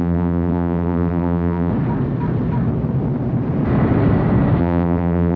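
Outdoor ambience captured through an apartment window, filtered and effected in real time into a dense, steady low rumble. A faint row of pips, about three a second, fades out about two and a half seconds in, and the sound swells slightly near the end.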